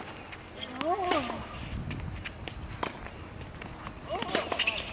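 Tennis rally on a hard court: sharp pops of racquets striking the ball and the ball bouncing, a few seconds apart, with short grunts or exclamations from the players between them.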